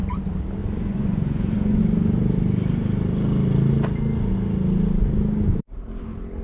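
Footsteps on a gravel road, with wind rumbling on the microphone while walking. The sound cuts out sharply for a moment near the end.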